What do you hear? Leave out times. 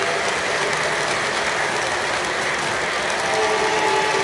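Model train freight cars rolling past, a steady rattling clatter of metal wheels on the track.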